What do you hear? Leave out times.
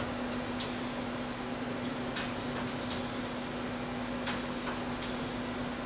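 Daewoo Puma 400 CNC lathe running with a steady hum and tone while its tool turret indexes from station to station.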